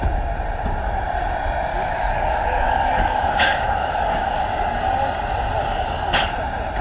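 Steam tank locomotive moving past at close range: a steady hiss and rumble, with two short sharp bursts, one nearly three and a half seconds in and one near the end.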